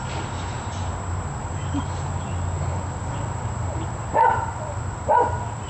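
A dog barking twice, short high-pitched barks about a second apart, a little past halfway through.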